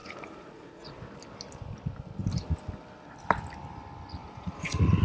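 Handling noise as the camera is carried around: scattered clicks and low thumps, with a sharp click about three seconds in and heavier thumping near the end. A faint steady hum runs underneath.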